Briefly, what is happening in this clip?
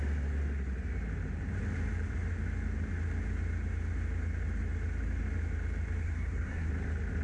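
1989 Yamaha Phazer snowmobile's two-stroke engine running steadily under way, with a steady high whine over a deep rumble.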